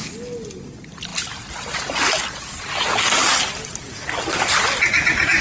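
Duck quacking, mallard-style: a few quacks, then a fast run of short quacks about four and a half seconds in, over a low rumble of wind.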